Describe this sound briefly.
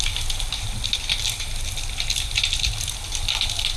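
Underwater ambience along a rocky reef: a dense, steady crackle of tiny clicks over a low rumble, heard through an action camera's waterproof housing.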